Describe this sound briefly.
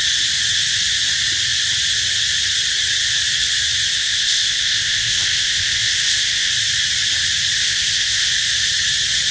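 A loud, steady insect chorus: a dense, high-pitched drone that carries on without a break.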